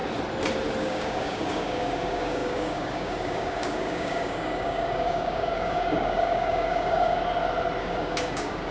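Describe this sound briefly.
Kaohsiung MRT Red Line metro train running between stations, heard from inside the passenger car: a steady rumbling ride noise with a few humming tones that drift slightly in pitch, and the odd faint click.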